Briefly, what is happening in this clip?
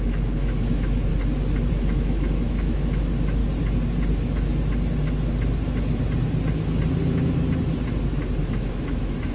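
Freightliner Cascadia semi tractor's diesel engine running steadily at low speed with a low rumble, heard from inside the cab as the bobtail tractor creeps forward.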